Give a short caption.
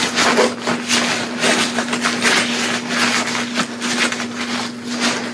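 Zipper of an overstuffed fabric compression packing cube being pulled closed in many short, uneven strokes, with scraping and rustling as the packed cloth cube is handled and squeezed.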